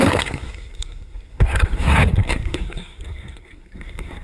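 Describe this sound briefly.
A person on a rope swing plunges into a river with the camera.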